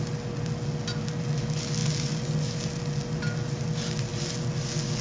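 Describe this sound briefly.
Thick wagyu steak sizzling on a hot steel teppanyaki griddle over a steady low hum.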